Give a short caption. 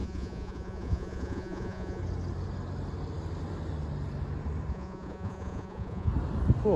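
Road traffic passing through an intersection: a steady low rumble of car engines and tyres that builds gently toward the latter half.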